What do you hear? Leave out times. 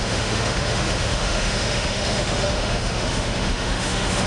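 1969 Ford F250's V8 idling steadily, with two runs of short aerosol spray bursts. This is a spray test around the carburetor for a vacuum or exhaust leak, which the owners suspect comes from a leaking carburetor base gasket.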